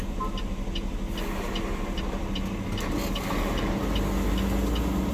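Peterbilt 389 semi truck's diesel engine running, heard from inside the cab, growing louder about two-thirds of the way through. A turn signal ticks steadily over it, about two and a half times a second.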